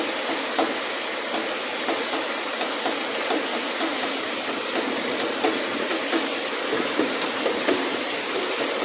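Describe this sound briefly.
Heavy rain pouring steadily: a dense hiss of drops splashing on wet ground, with many small ticks of individual drops.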